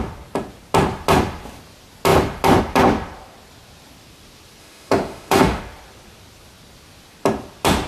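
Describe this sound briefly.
Claw hammer nailing a rough-sawn wooden cladding board: sharp blows in four runs of two to eight strikes, with short pauses between.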